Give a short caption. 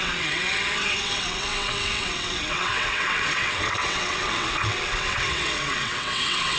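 Chainsaw engine running.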